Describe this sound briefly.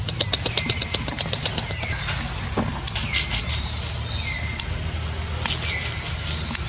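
Steady high-pitched drone of crickets or cicadas.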